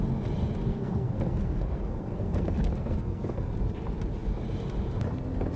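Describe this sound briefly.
Road and tyre rumble inside a Volkswagen Passat CC's cabin while driving, with scattered faint clicks and light knocks.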